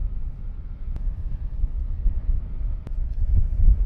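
Wind buffeting the microphone: a loud, uneven low rumble, with two faint clicks.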